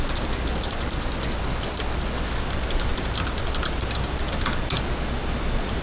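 Typing on a computer keyboard: a quick run of keystrokes, then a few scattered taps and one louder key press about four and a half seconds in.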